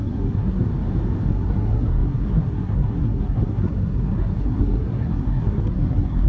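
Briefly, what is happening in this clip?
Steady cabin noise inside a Boeing 757-200 on approach: an even rumble of the engines and airflow, with a faint steady whine above it.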